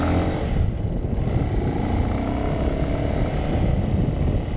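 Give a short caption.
Motorcycle engine running under way, with heavy wind noise on the microphone.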